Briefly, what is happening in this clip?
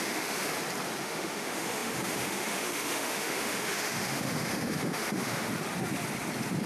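Rough sea surf breaking and washing ashore in a strong southerly (jugo) wind, a steady wash of white water.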